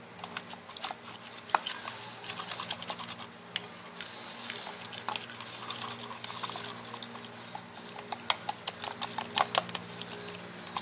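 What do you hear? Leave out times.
A spoon stirring slime through water and shampoo in a bowl.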